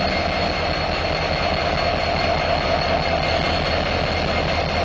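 Norfolk Southern SD70ACe diesel-electric locomotive, with its EMD 710 V16 two-stroke engine, running as it pulls a train slowly past. It makes a steady, even low rumble.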